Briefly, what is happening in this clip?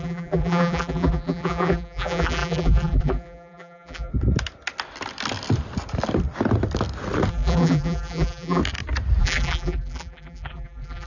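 Handling noise and footsteps as someone carries a phone through the house and works a door to go outside: irregular clicks, knocks and rustling.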